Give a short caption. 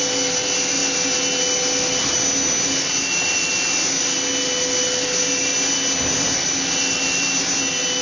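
Okuma MB-5000HII horizontal machining center with its spindle running and a small cutter milling a metal block.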